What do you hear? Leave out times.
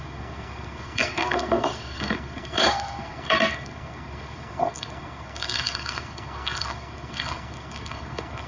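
Close-miked chewing and crunching of extra-crispy fried chicken and French fries, with irregular clusters of sharp crunches and short pauses between bites.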